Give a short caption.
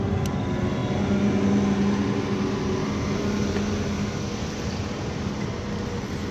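Vehicle engines running.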